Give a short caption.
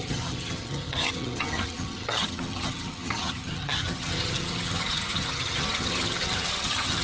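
Mapo eggplant sauce with minced pork, thickened with potato-starch water, sizzling and bubbling in a frying pan as a wooden spatula stirs it. Scattered short clicks and scrapes come from the spatula against the pan.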